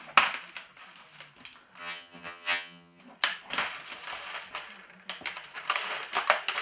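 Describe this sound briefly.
Thin plastic parts trays holding small model fittings being lifted and shifted in a cardboard box: irregular rustling and crackling with a few sharp knocks and clatters.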